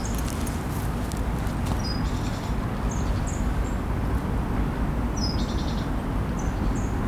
Soundscapes > Nature
A recording at Sanders park, Bromsgrove. Morning time.